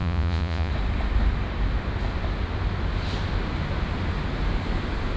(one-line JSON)
{"title": "Xiping Rd., Douliu City - The train passes by", "date": "2017-03-03 18:21:00", "description": "The train passes by, Traffic sound", "latitude": "23.71", "longitude": "120.54", "altitude": "52", "timezone": "Asia/Taipei"}